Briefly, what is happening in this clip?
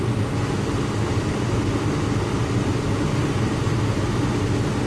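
Biological safety cabinet's blower running, a steady hum with an even rush of air drawn through the cabinet.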